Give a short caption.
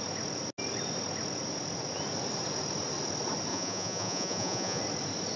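Insects shrilling.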